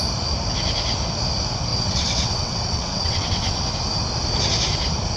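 Night crickets chirring in a steady high-pitched chorus, swelling in louder pulses about every second and a quarter.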